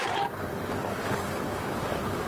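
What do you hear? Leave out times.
Zoje 20U53 industrial zigzag sewing machine stitching a saree pico edge at high speed, its whine rising as it gets up to speed.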